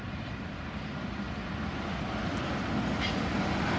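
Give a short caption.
A train hauled by a pair of KiwiRail EF-class electric locomotives approaches, and its low rumble grows steadily louder.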